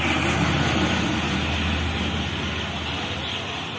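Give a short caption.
A large flock of young chicks peeping and chattering constantly.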